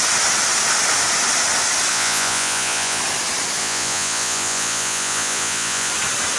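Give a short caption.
Waterfall pouring down a sloping rock face onto rocks, a steady rush of falling water heard up close in the spray.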